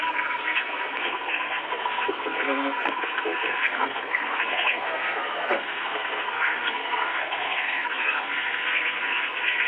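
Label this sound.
radio audio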